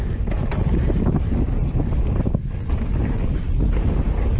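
Wind rushing over the microphone as a mountain bike descends a dirt trail, with the tyres rolling over the dirt and many quick rattles and knocks as the bike bounces over bumps.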